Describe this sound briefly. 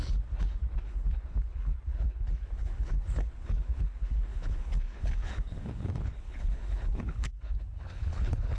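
A runner's quick, regular footfalls on paving, picked up by a head-mounted action camera, over a constant low rumble of wind buffeting the microphone.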